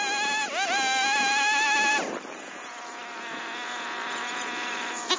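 Two-stroke chainsaw running at full throttle with a high buzz, dipping briefly in pitch as it bites into the tree. About one and a half seconds in it drops to a quieter idle. A short click comes near the end.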